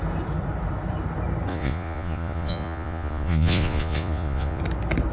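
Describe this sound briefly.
Scattered clicks and handling knocks from a small device being handled.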